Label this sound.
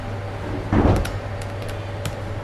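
handling noise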